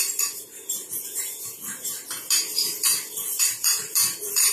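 Spoon stirring a thick yogurt-and-spice marinade in a ceramic bowl, clinking and scraping against the bowl in quick, irregular strokes, about two a second.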